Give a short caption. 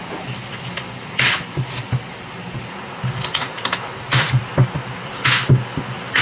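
Kitchen knife cutting and scraping the skin off taro corms on a plastic cutting board.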